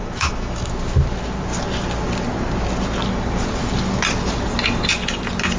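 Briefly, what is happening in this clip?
Gloved hands handling a mecha action figure and its parts.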